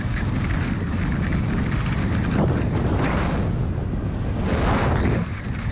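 Wind buffeting the camera's microphone during a fast ski descent, a loud steady rumble, with swells of hiss as the skis scrape through the snow on the turns, about two and a half, three and a half, and five seconds in.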